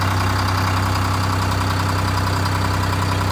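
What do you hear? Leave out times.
Detroit Diesel 6V71 two-stroke diesel in a 1964 GMC cab-over truck, just started after decades standing.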